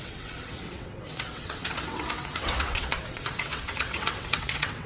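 John Deere green aerosol spray-paint can hissing in many short spurts, touching up tractor paintwork. There is a brief pause about a second in.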